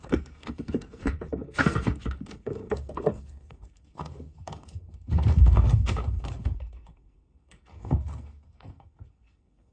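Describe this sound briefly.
Irregular small clicks, taps and rustles.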